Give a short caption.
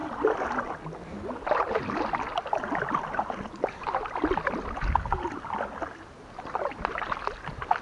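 Kayak paddle strokes.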